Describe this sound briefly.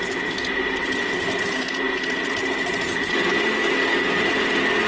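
Wood lathe running with a steady high whine, the blank spinning on it.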